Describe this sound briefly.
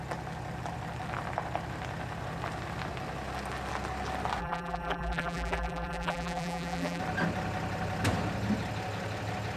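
A Ram pickup truck's engine running at low speed while the truck backs up and stops.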